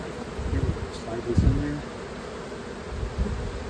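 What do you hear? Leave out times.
Honey bees buzzing in a steady hum over an open hive, the colony spread across the exposed top bars.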